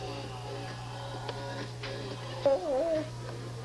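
A brief, wavering, high-pitched vocal call about three seconds in, over a steady hum and faint background talk.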